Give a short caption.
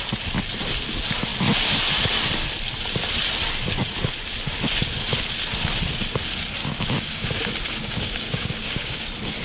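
Mountain bike riding fast over a trail covered in dry fallen leaves: tyres rolling through the leaves and over dirt make a steady noisy rush with constant small rattles and knocks from the bike, and a low rumble throughout.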